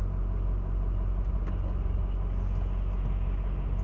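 Vehicle engine idling, heard from inside the cab as a steady low rumble.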